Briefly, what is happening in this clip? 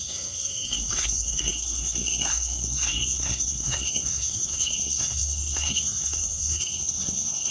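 Outdoor insect chorus: a steady high-pitched buzz.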